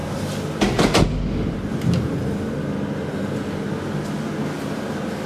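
Steady hum of an elevator's machinery while the called car is on its way. A quick run of three clacks comes about half a second in, with a lighter knock a second later.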